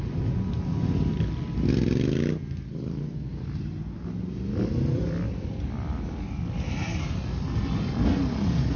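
Motorcycle engines revving, the pitch climbing and falling in bursts that are loudest about two seconds in and again near eight seconds.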